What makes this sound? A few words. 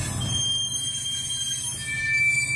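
freight train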